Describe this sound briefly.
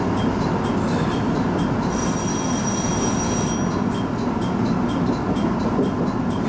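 Train running on rails with a steady rumble.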